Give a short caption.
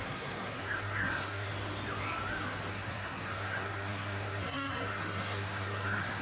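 Birdsong.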